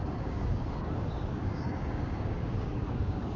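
Steady low rumble of outdoor city background noise, with no single sound standing out.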